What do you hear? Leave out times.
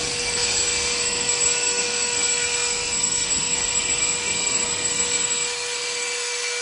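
Homemade CNC router's spindle running with a steady high whine of several pitches, its bit cutting into a softwood board.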